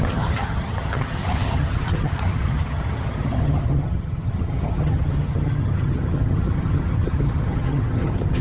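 Wind buffeting the microphone in a steady low rumble, with footsteps clanking now and then on steel grating stairs.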